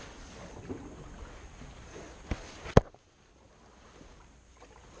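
Canoe paddling: the paddle working through the water beside a metal canoe hull, with two sharp knocks about half a second apart a little past the middle, the second the loudest. After the knocks the sound drops away to a much quieter hush.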